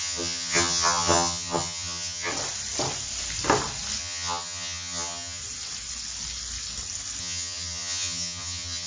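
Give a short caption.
Sliced onions sizzling in a wok, with a wooden spatula stirring and knocking against the pan now and then.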